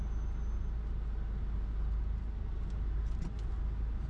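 Car engine and road noise heard from inside the cabin: a steady, deep rumble.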